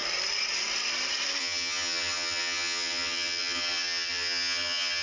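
Electric hand mixer running on high speed, its beaters whipping eggs and sugar until fluffy. The motor starts as the sound begins, its pitch climbing over the first second or so as it spins up, then runs steadily with a high whine.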